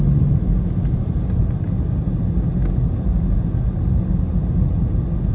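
Steady low rumble of a car driving along a road, heard from inside the cabin: engine and tyre noise.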